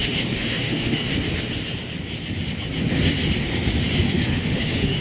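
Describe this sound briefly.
Wood fire burning and crackling inside a titanium tent stove.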